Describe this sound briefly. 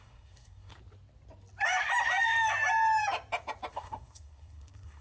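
Several penned gamefowl roosters of the Yellow Leg and Sweater lines crowing in turn, about eight crows in all, some long and some overlapping one another.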